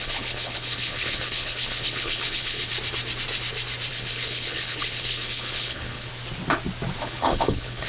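Foam ink blending tool rubbed in quick short strokes over smooth Bristol card, dabbing on Distress Oxide ink: a soft, scratchy rubbing at about five or six strokes a second. The rubbing stops about five and a half seconds in, and a few light taps follow.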